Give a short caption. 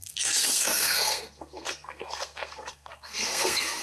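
Close-miked chewing and biting of boiled oxtail meat on the bone: many small wet clicks of the mouth and teeth, with several louder sucking pulls as meat is stripped from the bones.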